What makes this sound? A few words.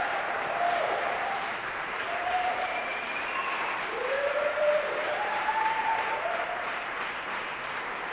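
audience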